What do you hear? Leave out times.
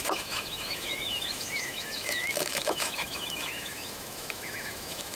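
Small knife chopping carrot and raw cabbage on a wooden cutting board: sharp, irregular knocks of the blade hitting the board, with crisp crunching as it cuts through the cabbage leaves.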